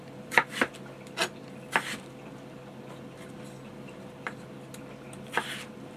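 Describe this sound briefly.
Kitchen knife cutting yellow potatoes on a cutting board: scattered sharp knocks and clicks as the blade strikes the board and the pieces are handled.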